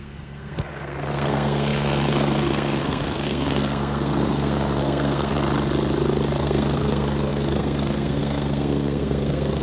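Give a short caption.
Helicopter running close by.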